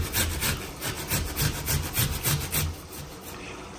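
A small flat metal hand grater rasping as a piece of root is rubbed back and forth across it, about three strokes a second, stopping about three seconds in.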